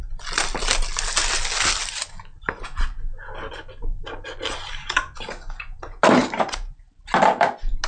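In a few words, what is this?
card pack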